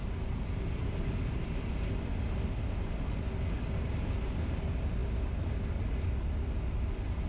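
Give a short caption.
Motorcycle riding at road speed: steady wind rush on the microphone with the engine's hum underneath.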